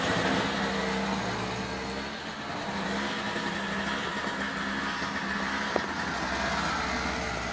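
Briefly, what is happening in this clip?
An engine runs steadily in the background.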